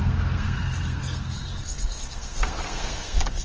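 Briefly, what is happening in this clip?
A vehicle engine idling, a steady low rumble.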